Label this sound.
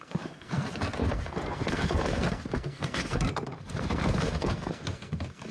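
fish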